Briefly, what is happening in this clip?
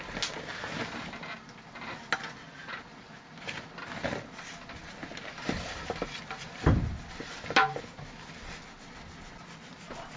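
Rubbing and scraping of cooking work.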